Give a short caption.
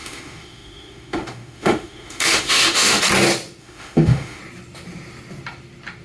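Cordless drill driving a screw back into the bottom of an EsyBox pump's plastic front panel.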